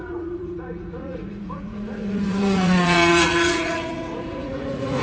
Castle Donington, UK - British Motorcycle Grand Prix 2003 ... moto grandprix ...
British Motorcycle Grand Prix 2003 ... Qualifying part one ... 990s and two strokes ... one point stereo mic to minidisk ...
Derby, UK, 12 July 2003